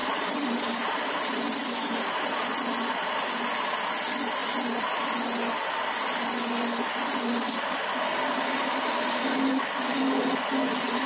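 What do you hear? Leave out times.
Wood lathe running while a hand-held turning chisel cuts the spinning wooden spindle. The cut gives a hissing, scraping sound that starts and stops with each pass of the tool, over the lathe's steady hum.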